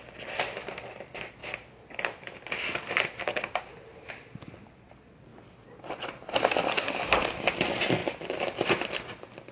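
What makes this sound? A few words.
newspaper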